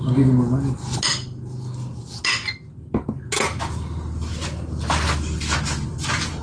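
Kitchenware clinking and knocking: three sharp, ringing clinks in the first four seconds, then softer rustling and scraping.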